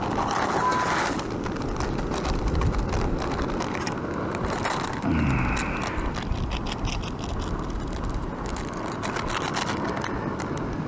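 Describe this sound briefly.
Backpacking canister stove burning with a steady hiss under the pot, with scattered clicks and rustles of handling the cooking gear and noodle packets.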